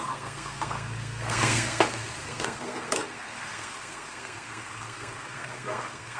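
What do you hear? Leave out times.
Hot caramelized sugar sizzling and bubbling in a non-stick frying pan as boiling water is poured in a little at a time and stirred with a slotted spatula. Several louder surges of hissing come as the water hits the caramel.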